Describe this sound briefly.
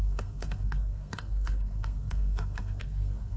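Fingernails tapping quickly on a labelled bottle, close to the microphone: a dense, irregular run of light clicks, like typing.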